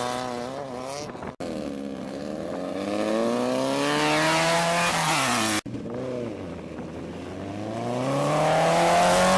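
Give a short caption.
Off-road desert race buggy engines revving hard as the vehicles pass, their pitch climbing as they accelerate and dropping away. There are several separate passes, and each one cuts off suddenly.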